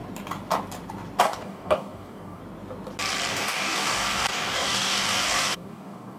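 A few faint clicks and taps of small hardware as an electric guitar's controls are put back together. They are followed, about three seconds in, by a steady hiss lasting a couple of seconds that starts and stops abruptly.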